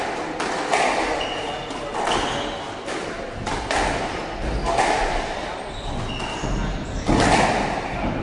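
A squash rally: sharp hits of racket on ball and ball off the court walls, a dozen or so at an uneven pace, each ringing briefly in the enclosed court. Short high squeaks of shoes on the wooden floor come in between.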